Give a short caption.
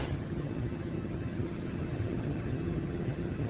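Steady low rumble of a moving vehicle heard from inside.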